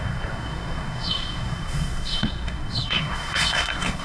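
A few sharp clicks and light knocks of a metal injector tube against a clamped metal lure mold while melted soft plastic is loaded and injected; the loudest click comes about three seconds in. A bird chirps several times in the background, short dropping notes.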